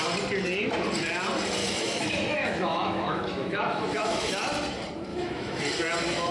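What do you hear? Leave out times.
Indistinct voices echoing in a large hall, with occasional metallic clinks and rattles.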